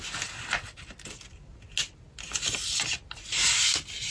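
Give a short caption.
A sheet of 15 cm origami paper being folded and creased by hand on a tabletop: bursts of crisp paper rustling and rubbing as fingers slide along the folds, with a few sharp clicks.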